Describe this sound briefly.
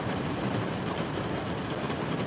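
Heavy rain drumming steadily on the roof and windows of a vehicle, heard from inside the cab, with scattered sharp individual hits.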